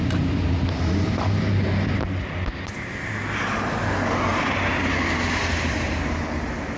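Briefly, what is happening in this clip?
Road traffic.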